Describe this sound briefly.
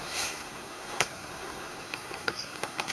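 A cat rummaging inside a leather purse: irregular small clicks, taps and rustles as items inside the bag are pushed about.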